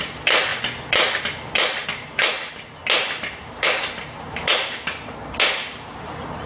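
Crosman 1322 multi-pump .22 pellet pistol being pumped up to charge its air: about ten sharp snaps of the pump lever closing, roughly one every two-thirds of a second, coming slightly further apart toward the end.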